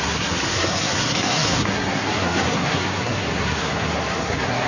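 City street traffic: a steady rumble of cars and engines, with a hissing layer on top that drops away about two seconds in.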